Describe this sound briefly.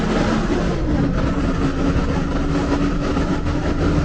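Bus on a highway: the engine runs with a steady low rumble under tyre and wind noise.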